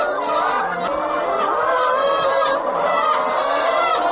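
A large flock of Novogen Brown and Tinted laying hens clucking, many calls overlapping in a steady, continuous chorus.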